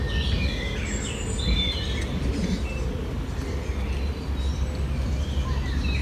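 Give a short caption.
Garden birdsong: several small birds chirping and warbling on and off, over a faint steady low rumble.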